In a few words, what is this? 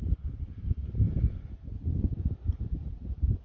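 microphone rumble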